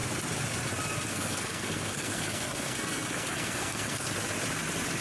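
Vehicle engines running in a steady low drone under a constant hiss.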